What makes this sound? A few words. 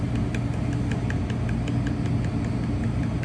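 sugar shaker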